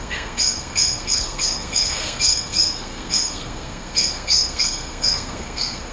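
Short, high-pitched animal chirps repeated in quick runs of two or three a second, then more irregularly, over a faint steady background hiss.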